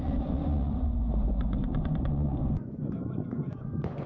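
Armoured combat vehicle's engine running with a heavy low rumble, recorded on board, with a short rapid run of sharp cracks, about eight a second, around the middle. About three seconds in it drops to a quieter distant sound with a few sharp cracks near the end.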